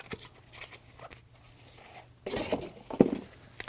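Cardboard packaging and a small speaker's protective wrap being handled and pulled apart. Faint scuffs and taps come first, then about a second of rustling and scraping about two and a half seconds in, with a sharp click in the middle of it and another click near the end.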